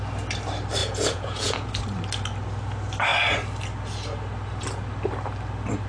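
Close-up eating sounds: chewing and small wet mouth clicks while eating cup ramen, with a short loud rush of noise about three seconds in. Near the end, a few soft gulps as he drinks from a can of soda.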